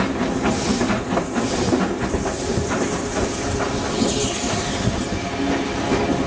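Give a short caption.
Steam train heard from an open carriage window while under way.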